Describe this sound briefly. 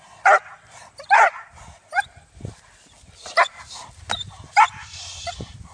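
A dog barking repeatedly at a decoy holding a bite sleeve during bite training.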